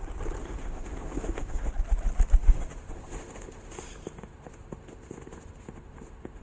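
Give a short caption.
Feral pigeons flapping and scuffling at a feeding table.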